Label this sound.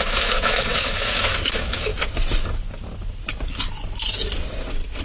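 salad eating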